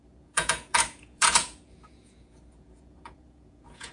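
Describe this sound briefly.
Plastic push-pins of a CPU cooler being pressed and worked into the motherboard: scattered clicks, snaps and knocks.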